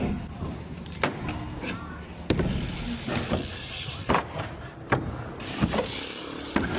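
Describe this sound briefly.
BMX bike riding on skatepark ramps: tyres rolling with a steady rushing noise, broken by irregular sharp knocks and clacks from the bike hitting and landing on the ramps.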